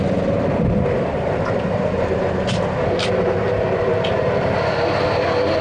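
Steady low background ambience with a few faint clicks near the middle and a thin high whine in the second half.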